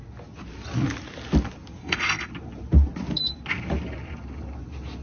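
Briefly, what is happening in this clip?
Xiaomi Townew T1 smart trash can switched on with a click, giving three short high beeps and running its small lid motor, among knocks and plastic-wrap rustle from handling.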